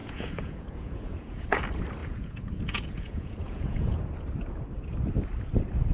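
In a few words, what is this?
wind noise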